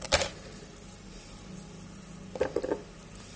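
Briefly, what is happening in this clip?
Hands pressing and patting mashed potato into a metal baking pan: a handful of short pats and knocks, some of them fingers or a ring tapping the pan, over a faint steady low hum.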